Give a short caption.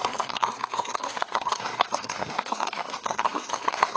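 Hooves of several gaited horses beating on a gravel track in a quick, dense run of hoofbeats, the ridden horse's the nearest.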